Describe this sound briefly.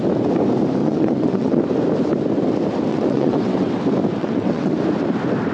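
Car driving: steady road, engine and wind noise, with a few brief swells of higher noise.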